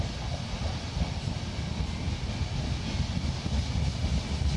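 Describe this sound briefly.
Passenger coaches of a train rolling past: a steady low rumble of wheels on the rails, with a few faint clicks from the wheels passing over rail joints.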